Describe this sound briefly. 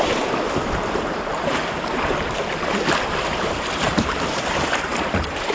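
Shallow river riffles rushing and splashing around a kayak's hull, heard close to the water, with scattered sharper splashes and wind rumbling on the microphone.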